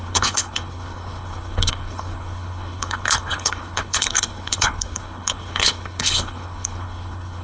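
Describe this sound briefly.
Scattered clicks and taps from small craft items being handled on a table.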